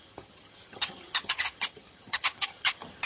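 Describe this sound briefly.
Hamster making many sharp, high clicks and squeaks, coming irregularly and often in quick clusters.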